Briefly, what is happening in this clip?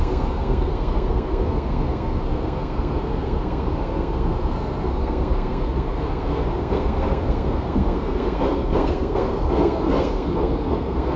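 Interior of an R62A subway car running on the track.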